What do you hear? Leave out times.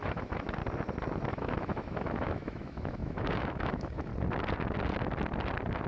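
Wind buffeting the microphone of a motorcycle rider's camera, over the running of a Honda NC700's parallel-twin engine and tyre noise, at moderate road speed.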